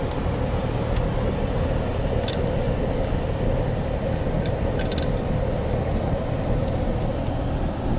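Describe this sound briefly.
Steady engine and road noise heard from inside a moving car's cabin, with a few faint clicks.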